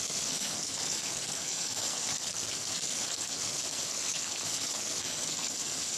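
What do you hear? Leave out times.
Small hail pelting a concrete pool deck, a patio mat and pool water: a steady, dense patter of countless tiny impacts.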